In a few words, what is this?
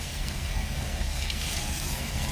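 animal chirp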